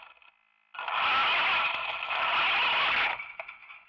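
Radio-controlled toy car's motor whining, then running flat out for about two and a half seconds with a loud rush of tyre and ground noise, before winding down to a fading whine.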